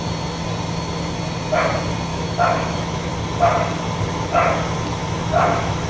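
A dog barking in short yaps, about one a second, six in all, over a steady low hum.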